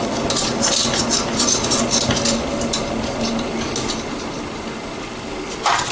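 Small metal robot-kit parts clicking and clinking as they are handled. Faint scattered ticks for the first few seconds, then a short rattle near the end as of fingers picking through loose screws and nuts in a plastic parts tray.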